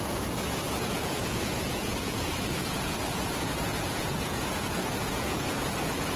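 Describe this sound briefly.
Rushing whitewater of a river's rapids and waterfall.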